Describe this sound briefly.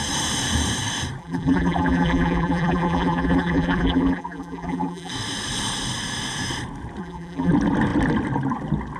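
Scuba diver breathing through a regulator underwater.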